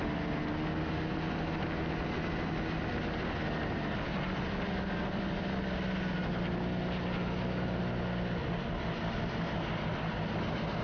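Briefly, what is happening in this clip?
Yamaha Bravo snowmobile's two-stroke twin engine running at a steady cruise.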